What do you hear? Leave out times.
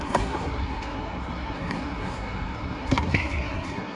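Tennis ball knocks.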